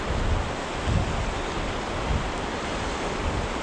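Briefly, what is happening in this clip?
River current flowing steadily over rocks in choppy water, with low wind buffeting on the microphone a few times.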